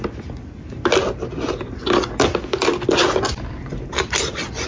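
Children's plastic scissors and plastic tools scraping and clicking against a plastic tray while cutting slime: irregular small taps and scrapes.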